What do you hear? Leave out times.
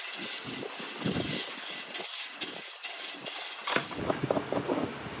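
A motor-driven power tool or machine running with a rough, uneven noise.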